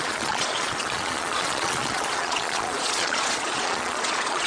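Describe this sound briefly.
Water rushing and splashing along the hull of a Beneteau First 20 sailboat under way, with wind on the microphone.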